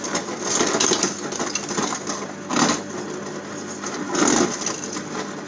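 Samsung Showcase fridge freezer's door ice dispenser in crushed-ice mode, crushing ice and dropping it out of the chute: a continuous rattling, clicking grind with louder bursts about a second in, near three seconds and around four and a half seconds.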